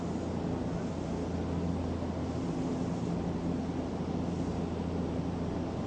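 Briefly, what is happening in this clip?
Odakyu 8000 series electric train standing at the platform, its onboard equipment giving a steady low hum with a continuous background rush. The deepest part of the hum fades and returns a few times.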